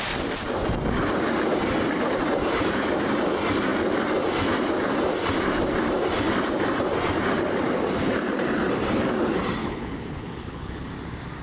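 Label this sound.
train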